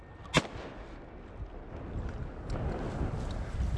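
A single loud shotgun shot about half a second in, from duck hunters firing on a flock of teal, followed by low rumbling wind on the microphone that builds toward the end.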